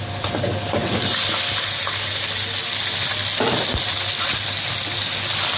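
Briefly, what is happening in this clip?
Raw chicken pieces sizzling in hot oil on fried onions in a metal pan.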